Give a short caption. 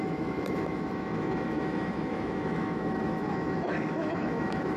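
Steady cabin noise inside a Boeing 747 climbing after takeoff: the jet engines and rushing air make an even noise with a few steady tones running through it.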